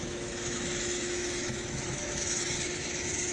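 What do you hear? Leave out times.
Wind gusting and buffeting the microphone, over a steady mechanical drone that holds for most of the stretch.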